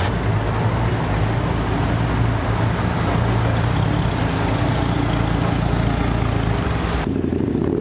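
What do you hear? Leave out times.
Classic car engines running as cars cruise by, in several short clips that change abruptly.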